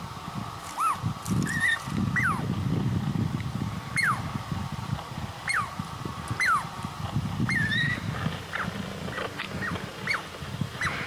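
A squirrel giving about a dozen short, sharp calls at uneven intervals, each dropping quickly in pitch, over a low rumbling noise.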